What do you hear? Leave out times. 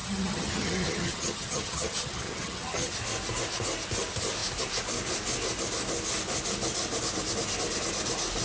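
Colored pencil scratching on sketchbook paper in quick, rhythmic back-and-forth shading strokes.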